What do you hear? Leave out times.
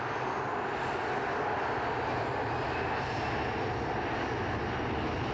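Boeing 737-500's twin CFM56-3 turbofan engines running with a steady jet whine as the airliner taxis onto the runway.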